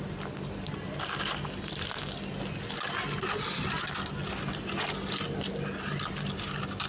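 Plastic toy excavator pushed by hand over gravel and dirt: irregular crunching and scraping, with small clicks of stones and plastic, the sharpest about three seconds in.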